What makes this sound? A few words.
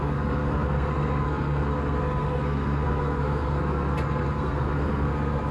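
airliner cabin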